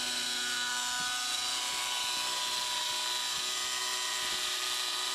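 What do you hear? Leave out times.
Curtis Rave 90 nitro RC helicopter's two-stroke glow engine and rotor running.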